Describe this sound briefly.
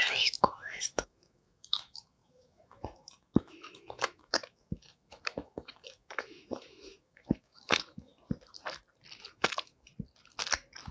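Close-miked chewing of a sugar-coated gummy candy.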